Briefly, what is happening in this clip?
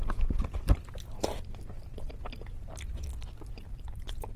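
Close-miked eating sounds of rice and chicken curry eaten by hand: chewing, biting and wet mouth noises in many quick, sharp clicks, sped up to double speed.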